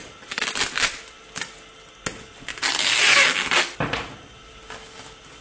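Plastic bubble-wrap packaging being cut open with a kitchen knife and pulled apart: crinkling and crackling plastic. About two and a half seconds in comes a longer, louder rustle as the wrap is pulled off the cardboard box, and a single light knock near the end.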